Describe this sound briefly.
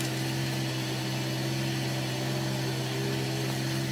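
Steady machine hum of several even, unchanging tones over a light hiss.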